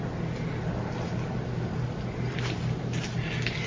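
Steady low hum of room tone with a few faint, scattered crinkles and clicks from a plastic snack-stick wrapper being worked at by hand, which will not tear open.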